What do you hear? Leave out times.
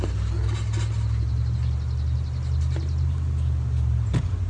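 Dry leaves crackling and clicking as they are handled and packed into a bee smoker.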